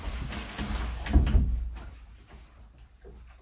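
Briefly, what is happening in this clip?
Knocks, bumps and scraping against wood. There is a noisy stretch with a couple of heavy bumps.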